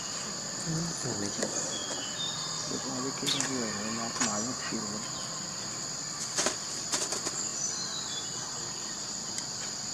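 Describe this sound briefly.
Steady insect chorus: two unbroken high-pitched trilling tones, with a few sharp clicks scattered through.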